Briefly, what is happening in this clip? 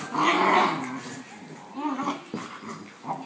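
Small dogs play-growling as they wrestle, in repeated low growls.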